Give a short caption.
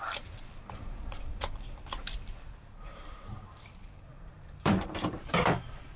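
Small clicks of tools and wire being handled.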